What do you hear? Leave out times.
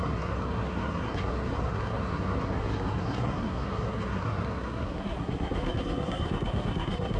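Farm machinery running in a series of short clips. First a steady machine hum in a dairy barn during milking.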